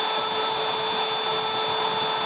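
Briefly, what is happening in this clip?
Fireball V90 CNC router's spindle running at high speed with a steady, high whine over a hiss, its fine bit working a copper-clad circuit board.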